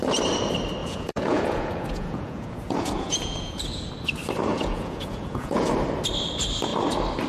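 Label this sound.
tennis ball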